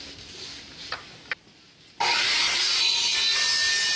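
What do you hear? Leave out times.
A saw cutting through plastic CPVC tubing, trimming a piece shorter.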